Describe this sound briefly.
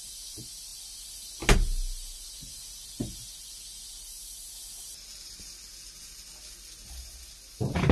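Plastic bottles being picked up and set down on a stainless dishwasher top: a few separate knocks.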